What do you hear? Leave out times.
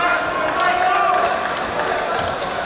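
Voices calling and talking across a large, echoing sports hall, with a few short dull thuds among them.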